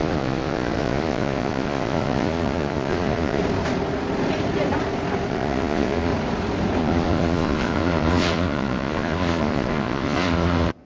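Steady roar of a stand-type LPG gas burner heating a large pot, with a few short scrapes of a metal spatula against the pot. The sound cuts off abruptly shortly before the end.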